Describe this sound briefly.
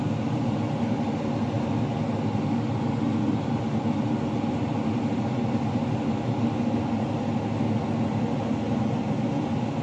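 Kitchen range hood fan running with a steady hum.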